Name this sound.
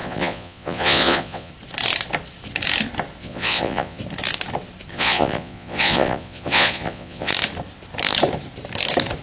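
ratchet wrench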